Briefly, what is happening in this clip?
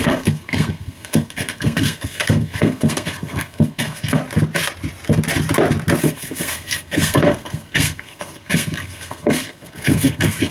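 Hands kneading half-cake dough in a plastic bowl.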